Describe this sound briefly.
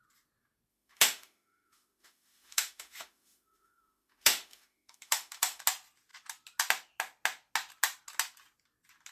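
Plastic toy guns being handled.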